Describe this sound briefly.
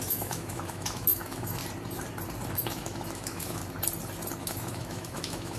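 Thick oats porridge boiling in a pan on a high flame, its bubbles popping in irregular soft clicks and plops over a steady low hum.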